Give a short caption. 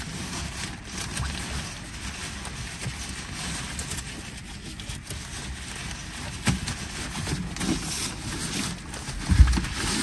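Rustling and crinkling of reflective foil window covers being handled and pressed into place around a pickup truck's windshield.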